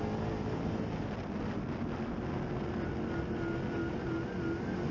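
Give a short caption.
604 Late Model dirt race car's GM 604 crate small-block V8 running hard at racing speed, heard from inside the car.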